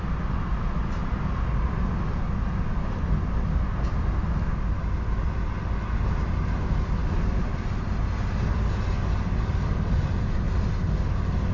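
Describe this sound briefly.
Heavy truck driving at a steady speed: a continuous low engine rumble mixed with road and tyre noise, unchanging throughout.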